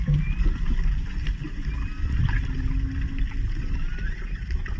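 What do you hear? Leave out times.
Underwater water noise heard from a camera in the water, with low rumbling and sloshing.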